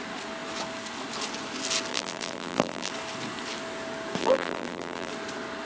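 A thrown ball bouncing once on asphalt: a single sharp knock about two and a half seconds in, after a scatter of light clicks and rustles, over a steady faint hum.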